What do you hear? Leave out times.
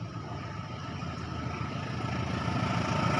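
Box-nose diesel locomotive hauling a passenger train passes close by.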